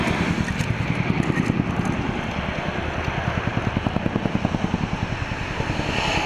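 Boeing CH-47 Chinook's tandem rotors beating in a rapid, steady chop over a low engine rumble.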